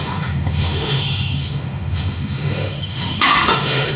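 Chopped spinach sliding from a plate into a steel bowl as a faint soft rustle, then a single sharp knock about three and a half seconds in that rings briefly.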